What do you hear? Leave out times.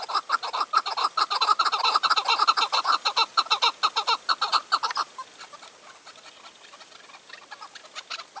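Chukar partridges calling.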